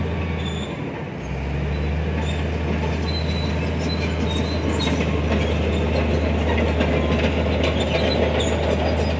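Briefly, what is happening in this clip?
Komatsu bulldozer's diesel engine running steadily under load, with the clatter of its steel tracks as it pushes sand.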